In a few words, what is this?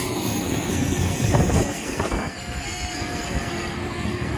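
snowplow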